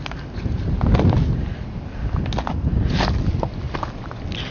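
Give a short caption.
Footsteps crunching irregularly through dry leaves and brush, over a low rumble of wind on the microphone.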